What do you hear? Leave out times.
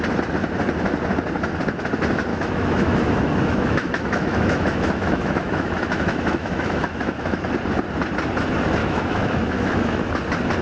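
Class 060-DA (LDE2100) diesel-electric locomotive hauling a heavy freight train: its Sulzer diesel engine running steadily under load over a continuous clatter of wheels on rail joints.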